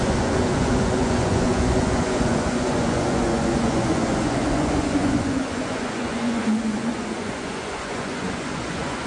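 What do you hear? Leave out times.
Montreal Metro Azur rubber-tyred train pulling into the station, its motor whine falling in pitch as it brakes to a stop.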